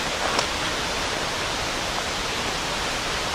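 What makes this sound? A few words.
tent poles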